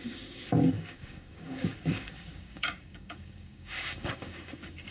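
A wooden base board knocked and shifted against a metal compass pedestal while being fitted onto its bolt: one sharp knock just under a second in, then a few lighter clicks and taps.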